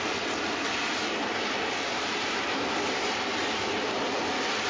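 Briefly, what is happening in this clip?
Harrier jump jet hovering, its Rolls-Royce Pegasus vectored-thrust turbofan giving a loud, steady jet roar with a whine that wavers slightly in pitch.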